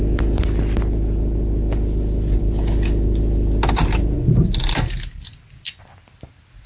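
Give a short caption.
Skoda Superb 2.0 TDI four-cylinder diesel idling steadily, with a few sharp clicks.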